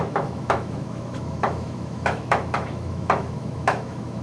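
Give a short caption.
Chalk tapping and scraping on a blackboard during writing: over a dozen sharp, irregularly spaced clicks as the chalk strikes the board.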